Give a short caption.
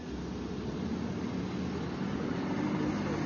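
Loaded dump truck's diesel engine pulling under throttle, growing steadily louder.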